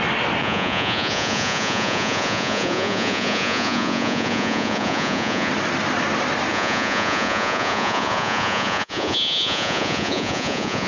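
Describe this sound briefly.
Road traffic passing on a wet expressway: cars and trucks go by with a steady hiss of tyres on the wet surface and the hum of their engines.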